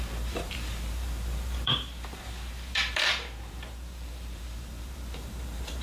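Sharp metallic clinks as the nickel silver female ferrule is taken off the male ferrule slide: one about one and a half seconds in, then two close together about a second later, the loudest, with a brief ring. A steady low hum runs underneath.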